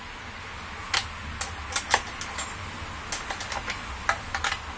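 Scattered small metallic clicks and light rattles as a saw chain and guide bar are handled and fitted onto a Stihl MS 271 chainsaw's bar studs. The sharpest click comes about two seconds in, over a steady low hum.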